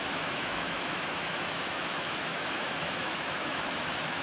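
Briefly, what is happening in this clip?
Nomizo Falls, a small waterfall cascading over rock steps into a pool.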